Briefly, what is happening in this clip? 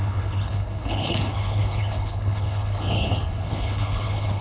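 A lamb bleating.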